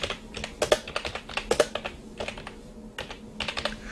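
Computer keyboard being typed on: a quick, irregular run of faint key clicks as a short name is entered.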